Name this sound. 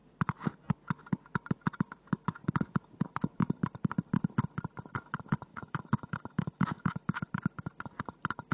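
drinking glass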